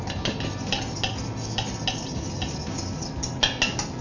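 A utensil stirring a vinaigrette in a small stainless steel bowl, with light metal clinks a few times a second and two sharper clinks about three and a half seconds in.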